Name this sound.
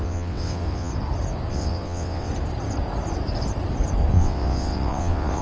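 insect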